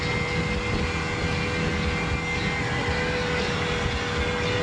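125 hp outboard motor running steadily at speed, a held whine over the rush of water and wind as the boat plows along.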